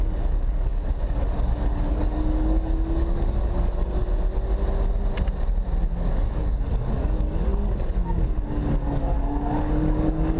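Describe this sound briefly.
McLaren 650S's twin-turbo V8 heard from inside the cabin while lapping a track, its note climbing steadily under acceleration and dropping back sharply several times, over a steady low rumble.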